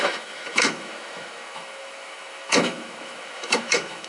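Sharp, irregularly spaced clicks as a car's turn-signal indicator stalk is worked: one about a second in, another near three seconds in, and two in quick succession near the end.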